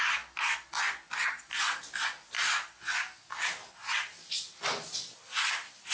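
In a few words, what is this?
head scratching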